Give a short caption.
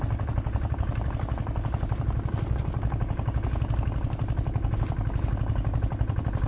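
An engine running steadily with a low, even hum. A few short clicks and rattles come from crawfish being sorted by hand in a plastic crate.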